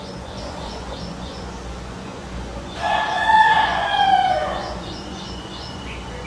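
A rooster crowing once, about two and a half seconds in: a call of nearly two seconds that falls away at the end. Faint high chirps repeat about three times a second behind it.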